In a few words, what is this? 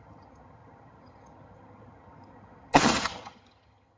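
shotgun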